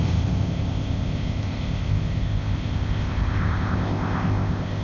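A long freight train of loaded coal hopper wagons rolling past, a steady low rumble of wheels on the rails.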